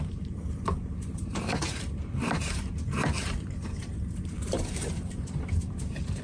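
A knife chopping food on a cutting board: about seven separate knocks at uneven intervals, the first four roughly three-quarters of a second apart, over a steady low hum.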